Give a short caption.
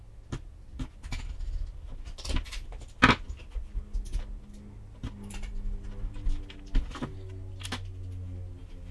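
Scattered clicks, taps and knocks of small plastic and metal RC parts and hand tools being handled and set down on a workbench during a servo install on an RC crawler chassis.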